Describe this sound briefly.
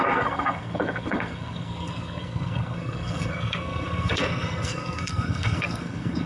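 Diesel engines of an excavator and a concrete mixer truck at work.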